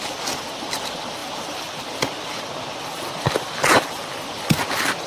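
A few scattered sharp knocks and clicks over a faint steady background, the loudest a short cluster about three and a half seconds in.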